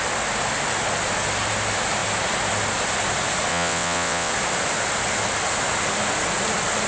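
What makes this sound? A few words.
rain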